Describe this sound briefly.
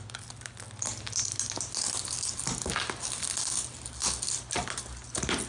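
Heavy boots crushing and grinding the broken chassis and circuit board of an old tube radio: irregular crunching, crackling and snapping of small plastic and metal parts.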